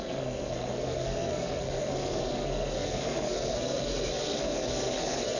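Land Rover Discovery V8 driving steadily, heard from inside the cabin: an even engine drone with tyre and road noise on a wet road.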